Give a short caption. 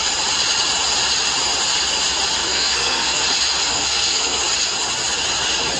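Sandblasting nozzle running continuously: a steady, loud abrasive-blast hiss, likely stripping steel plate ahead of welding.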